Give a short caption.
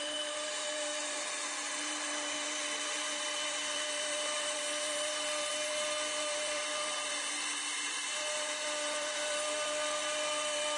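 Double-knife CNC wood lathe turning a wooden spindle while its air-cooled engraving spindle cuts a spiral twist into it: a steady machine whine with several held tones over rough wood-cutting noise.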